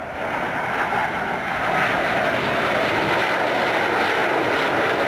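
Jet noise from a close formation of three Northrop F-5 Freedom Fighters flying past, each powered by twin General Electric J85 turbojets. The noise grows louder over the first couple of seconds, then holds steady.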